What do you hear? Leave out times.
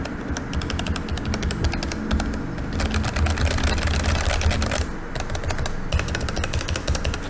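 Keychron K3 low-profile mechanical keyboard with hand-lubed brown switches being typed on fast.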